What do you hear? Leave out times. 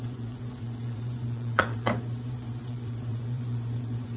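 Battered onion rings frying in hot oil in a cast iron skillet.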